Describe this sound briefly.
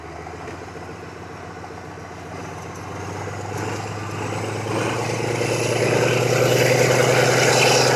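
760 mm narrow-gauge diesel train passing close by and pulling away.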